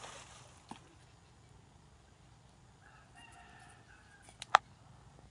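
A rooster crows once, about a second long, a little past two and a half seconds in. Around it come a few sharp clicks from a cleaver cutting a piece of green plant, the loudest near four and a half seconds in.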